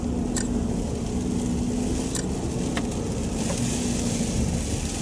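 Steady engine and tyre noise heard from inside a car on a snow-covered road, with a faint engine hum and a few sharp ticks scattered through it.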